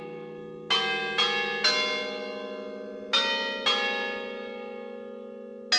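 Church bells struck, each stroke ringing on with a long humming decay: a few separate strokes in small clusters, then near the end a quick run of strokes, about three a second.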